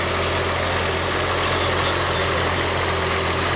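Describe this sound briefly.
Avant 528 compact loader's diesel engine running steadily with its backhoe attachment digging, a low, even hum that holds without change.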